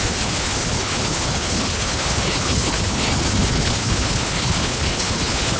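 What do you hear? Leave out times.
Steady rainfall.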